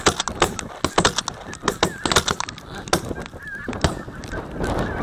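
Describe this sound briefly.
A flock of greater white-fronted geese calling as it flies overhead, many quick honks overlapping.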